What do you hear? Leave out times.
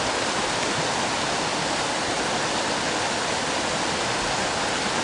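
Mountain river flowing fast over stones.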